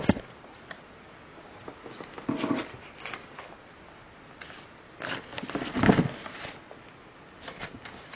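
Handling noise as a laptop is moved about: a few sharp clicks near the start, a brief rustle about two seconds in, and a longer run of knocks and rubbing, the loudest part, around five and a half seconds in, with a few light ticks near the end.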